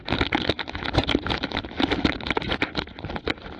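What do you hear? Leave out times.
Rushing, scraping and crackling as a GoPro strapped to a running hunting dog is jostled and brushed through forest undergrowth. It comes in long loud bursts broken by a few short, quieter pauses.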